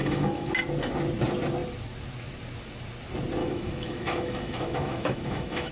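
Liquid being poured from a plastic container into a wok of cooking liver, splashing onto the meat, in two spells of about two seconds each with light clicks.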